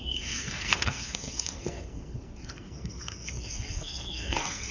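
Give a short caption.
Paper pages of a workbook being turned and handled, giving irregular rustles and soft knocks. A small bird chirps in short repeated notes in the background.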